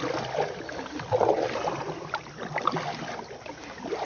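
Canoe paddle strokes pulling through the water, several swishes a second or so apart, with a few small clicks and drips between them.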